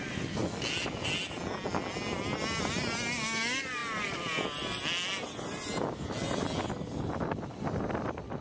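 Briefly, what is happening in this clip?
Two-stroke petrol engines of large-scale RC cars revving and easing off as they drive, their pitch rising and falling over and over.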